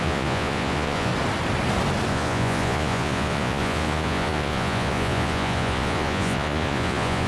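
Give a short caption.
Horseshoe Falls at Niagara rushing steadily: a loud, even noise of falling water, heard close to the brink.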